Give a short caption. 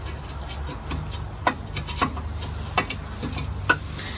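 Scattered light clicks and taps as a gasket is pressed and worked down onto the locating pins of a diesel engine block, over a steady low hum.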